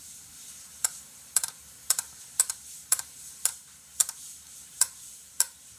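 Sharp single clicks, about two a second and unevenly spaced, over a faint steady hiss. A man's voice starts near the end.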